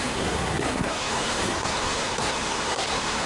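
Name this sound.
footsteps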